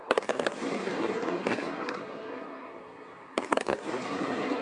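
Fireworks going off: a quick volley of sharp cracks about half a second in and another a little after three and a half seconds, each trailing into a rumbling, fading crackle.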